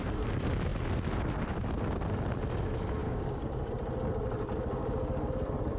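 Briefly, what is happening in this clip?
KTM 690 Enduro's single-cylinder four-stroke engine running at speed, with wind rushing over the microphone.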